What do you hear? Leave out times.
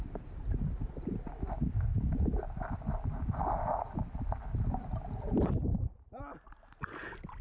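Underwater sound from a submerged camera: a muffled low rumble of moving water with many small clicks and clatters of river gravel being fanned by hand across the bed.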